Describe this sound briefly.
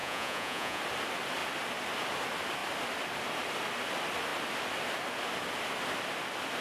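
Heavy rain pouring steadily, a dense even hiss that does not let up.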